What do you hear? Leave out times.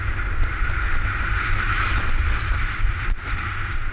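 Wind buffeting the microphone of a body-worn action camera during a fast downhill run on snow: a heavy, steady rumble. Over it runs the hiss of edges sliding and carving on groomed snow, swelling now and then.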